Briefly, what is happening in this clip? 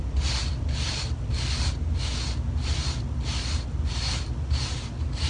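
Wave brush with firm bristles being stroked repeatedly over short hair.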